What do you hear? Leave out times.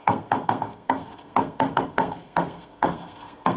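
A stylus tapping and scraping on the glass of an interactive display as words are written.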